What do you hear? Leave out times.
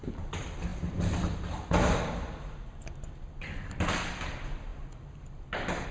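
A steady low hum with a series of dull thumps and noisy bursts over it, about four of them.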